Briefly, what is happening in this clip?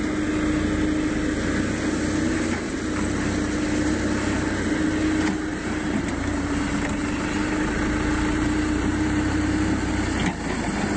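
Small dump truck's diesel engine running steadily with a constant drone.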